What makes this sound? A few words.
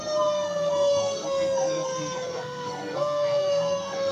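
siren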